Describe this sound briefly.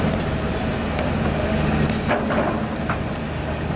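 Construction-site machinery running.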